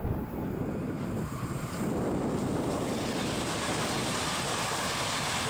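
SBB ETR 470 tilting electric train passing close at speed: a rush of wheel and air noise that builds and becomes loud and steady about one and a half seconds in.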